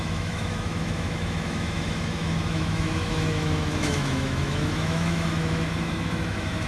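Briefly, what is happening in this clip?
Massey Ferguson 7720S tractor driving a JF FCT1050 trailed forage harvester, chopping grass and blowing it into a trailer, with the engine and forager running as a steady loud drone.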